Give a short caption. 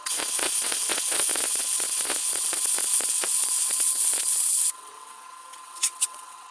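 Electric arc welding on steel angle.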